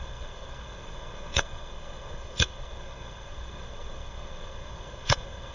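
Three sharp computer mouse clicks: two about a second apart, then a third nearly three seconds later.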